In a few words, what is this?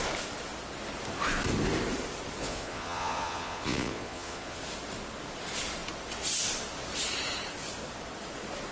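body fall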